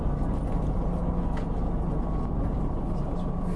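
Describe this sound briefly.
Scania OmniDekka double-decker bus running, heard from inside the lower deck: a steady low engine and road drone.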